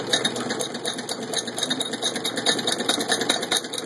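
Antique Clemens Müller Dresden sewing machine hand-cranked, stitching forward through denim: a fast, even run of mechanical clicking from the needle bar and hand-wheel gearing.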